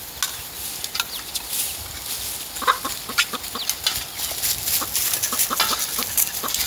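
Chickens clucking faintly now and then, with a few scattered sharp clicks and taps.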